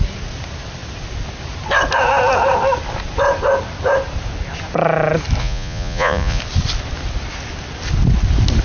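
A dog barking intermittently: short separate barks scattered through the stretch, a quick run of three near the middle.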